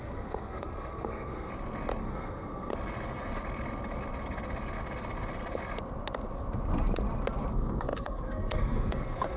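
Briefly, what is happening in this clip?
Road and engine noise inside a moving car's cabin: a steady low rumble.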